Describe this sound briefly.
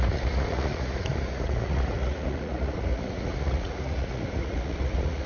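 Wind buffeting the microphone as a low rumble over the wash of small sea waves at a rocky shore.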